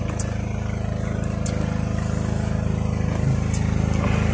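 An engine running steadily, a pitched hum that grows slowly louder, with a few faint sharp clicks.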